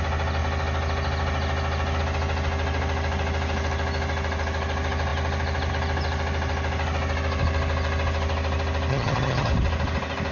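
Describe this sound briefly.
Autocar WX front-loader garbage truck's engine idling steadily. Bulky household items are thrown into a steel front-load bin.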